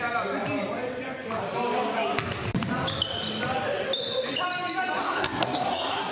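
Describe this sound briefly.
Basketball dribbled and bouncing on a wooden gym floor during play, with a few sharp bounces standing out, among players' indistinct shouts and chatter, all echoing in a large hall.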